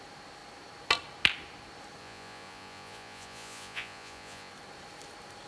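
Snooker shot: the cue tip strikes the cue ball, and about a third of a second later the cue ball clacks into an object ball. A fainter ball click comes a few seconds later, over a faint steady hum.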